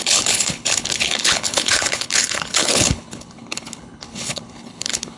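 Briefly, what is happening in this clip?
Foil wrapper of a Panini Mosaic basketball card pack being torn open and crinkled.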